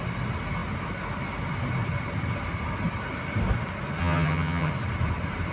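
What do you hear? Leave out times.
Car cabin noise while driving: a steady rumble of engine and tyres on the road.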